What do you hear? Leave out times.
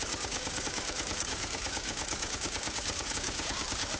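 Film-soundtrack belt-fed machine gun firing one long, unbroken burst of rapid, evenly spaced shots without stopping, the movie cliché of ammunition that never runs out.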